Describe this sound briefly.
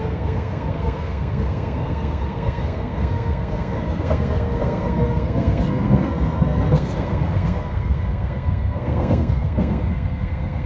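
Class 319 electric multiple unit heard from inside the carriage, running over the junction: steady wheel-on-rail rumble with clickety-clack over the joints and points, and a faint steady whine.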